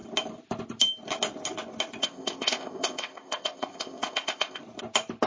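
Brass mortar and pestle pounding coriander and fennel seeds: rapid repeated metal-on-metal strikes, a few per second, each with a ringing brass tone.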